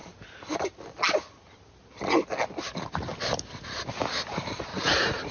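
Pug scrabbling about on a bed, its paws rustling and scratching at the blanket from about two seconds in. A single sharp, short snap about a second in is the loudest sound.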